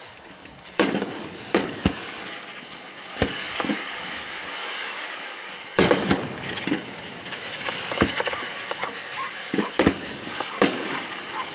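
Fireworks display: aerial shells bursting with sharp bangs at irregular intervals, the loudest about a second in, halfway through and twice near the end. Softer pops and a steady hiss fill the gaps between them.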